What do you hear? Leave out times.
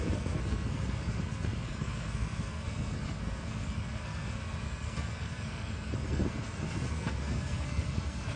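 New Holland 8160 tractor's diesel engine running steadily as it pulls a Krone Comprima round baler baling silage.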